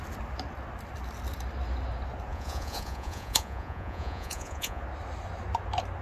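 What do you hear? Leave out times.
Small plastic clicks and scraping as the cap of a plastic bottle of rain repellent is unscrewed.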